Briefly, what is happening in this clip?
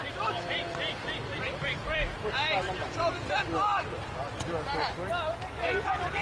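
Voices of players and onlookers calling out and talking around a football pitch, heard at a distance in short scattered shouts, with a steady low hum underneath.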